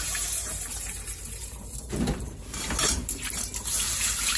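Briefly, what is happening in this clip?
Kitchen prep sounds: scattered clicks and taps of utensils and glassware.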